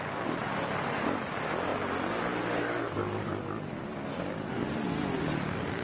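Dirt-bike engines revving, their pitch rising and falling as several bikes run the track, over the steady hiss of heavy rain.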